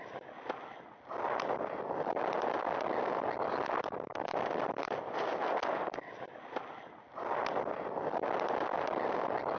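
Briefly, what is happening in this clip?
A car driving fast over loose volcanic sand, heard at an open window: a rushing noise of wind and tyres that comes in gusts, full of sharp ticks and crackles.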